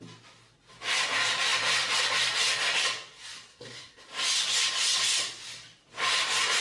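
Hand sanding the edge of a plywood shelf board with a sanding block: quick back-and-forth rasping strokes in three bursts that cut off suddenly near the end.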